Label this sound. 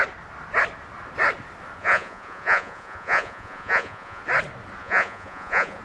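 dog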